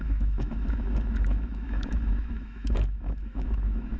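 Dog sled moving over snow: a loud, steady rumble of the runners with scattered clicks and knocks, and wind buffeting the microphone. It cuts off suddenly near the end.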